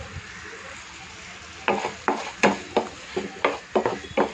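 Thick, nearly dry chicken masala sizzling in a metal pan; from about two seconds in a spatula stirring it, scraping and clacking against the pan about three times a second.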